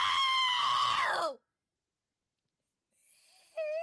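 A person's voice screaming, long, loud and high-pitched, for about a second and a half before cutting off. Near the end a rising vocal squeal begins.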